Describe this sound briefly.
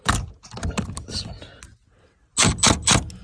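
Milwaukee Fuel brushless cordless driver tightening the hose clamp on a rubber pipe coupling.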